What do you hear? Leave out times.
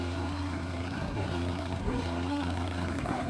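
Single 15-inch Avatar STU subwoofer on an Orion 3k amplifier playing a rap track at high volume, heard from outside the car at the trunk: sustained deep bass notes over a steady beat.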